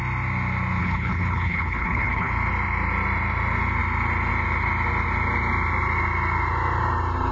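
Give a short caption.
Motorcycle engine running at a steady cruising speed, heard from the bike itself.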